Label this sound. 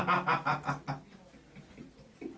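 laughter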